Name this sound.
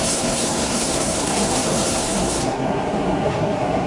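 hiss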